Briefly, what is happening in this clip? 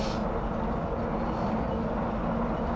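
Steady wind rush on the microphone and tyre noise on pavement from a bicycle rolling along a paved road, with a faint steady hum underneath.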